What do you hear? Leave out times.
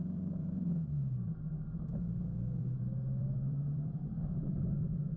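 Four-wheel drive's engine running at low revs as it creeps along a muddy track, the revs rising and falling a few times.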